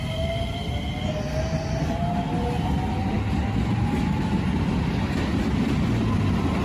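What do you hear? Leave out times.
Shin-Keisei electric commuter train pulling away from a platform: a motor whine rises in pitch as it gathers speed over a steady running rumble.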